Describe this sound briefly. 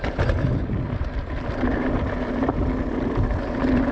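Mountain bike ridden down a dirt trail: steady rolling and rattling noise from the tyres and bike, with frequent knocks over bumps.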